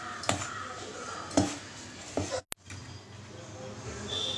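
Hand kneading coarse ground peanut and green gram flour with jaggery syrup in a steel bowl: faint rustling with a few light clicks. The sound drops out briefly a little past halfway and stays quieter after.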